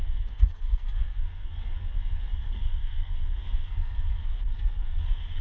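Wind buffeting a GoPro's microphone on a fast downhill mountain-bike descent, a loud low rumble, over a steady hiss of knobby tyres rolling on loose rocky gravel, with a few faint knocks from the bike over stones.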